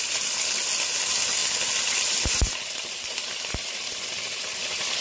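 Butter and pan juices sizzling steadily in a hot skillet around seared flounder fillets as lemon juice is squeezed in. There are two small knocks, about two and a half and three and a half seconds in.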